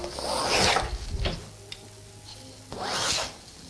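Black pencils, two held in each hand, scraping across a stretched canvas in two long sweeping strokes, the second shorter, about a second and a half after the first.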